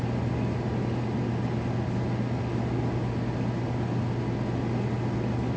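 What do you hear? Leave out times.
Steady low mechanical hum with a constant wash of noise, unchanging throughout.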